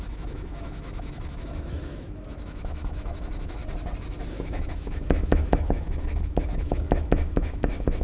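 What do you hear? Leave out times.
Pencil sketching on a sheet of paper.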